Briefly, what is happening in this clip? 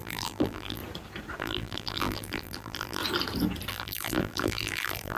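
Close-miked chewing and biting of beef tendon curry eaten by hand: wet, sticky mouth clicks and crunches at an irregular pace.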